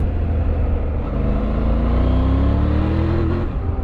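Triumph Tiger 900 three-cylinder motorcycle engine running under way with wind rush. Over about two seconds it pulls up through the revs in one steady rise, then comes off the throttle.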